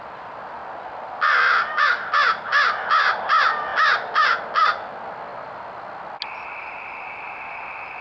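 American crow cawing, about nine loud caws in quick succession, the first one drawn out. After a click, a steady high drone takes over.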